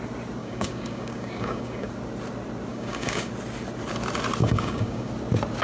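Objects being handled and set down close to the microphone: a light click and a brief rustle, then several knocks on the counter, the loudest a quick pair about three-quarters of the way through.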